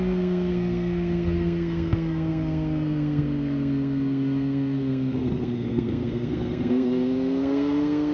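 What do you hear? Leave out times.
2009 Triumph Street Triple 675's inline three-cylinder engine through an Arrow 3-2 exhaust with its dB-killer fitted, heard from the rider's seat on the move.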